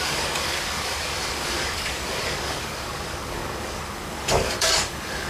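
Pencil scraping faintly and steadily across plywood as a metal T-square is slid slowly along the board's edge. A brief louder scrape and knock come near the end.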